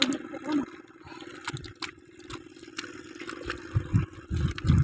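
Hands digging in wet river mud: irregular wet squelches and splats as the mud is scooped and slapped, with a run of heavier thuds about four to five seconds in.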